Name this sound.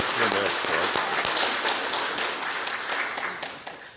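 applause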